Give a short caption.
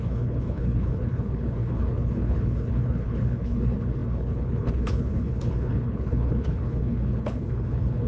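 Cabin noise of a 700 Series Shinkansen train running at speed: a loud, steady low rumble with a faint high whine above it and a few light clicks.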